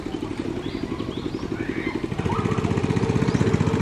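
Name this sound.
engine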